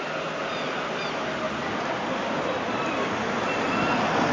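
Town-centre street traffic: a steady wash of engine and tyre noise that grows louder over the last couple of seconds as a vehicle draws close.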